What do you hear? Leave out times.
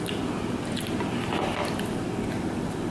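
Close-miked chewing and biting of McDonald's chicken nuggets, with scattered wet mouth clicks and smacks.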